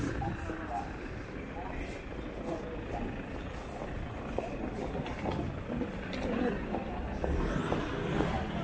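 Busy city street ambience: road traffic running by and passers-by talking, with a vehicle rumbling past louder near the end.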